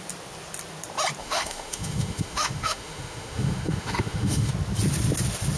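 Sharp clicks and cracks of a male Australian king parrot cracking and husking sunflower seeds in its beak, several in the first three seconds. From about three and a half seconds in, a low rumble and rustle with scattered clicks comes in.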